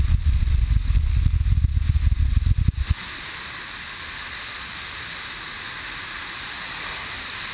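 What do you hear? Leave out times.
Wind rushing over the microphone of a bike-mounted camera during a road bike descent, a steady hiss of moving air.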